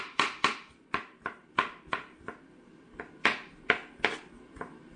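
Kitchen knife mincing hen-of-the-woods (maitake) mushroom on a plastic cutting board: a run of sharp chops, irregularly spaced at about two to three a second.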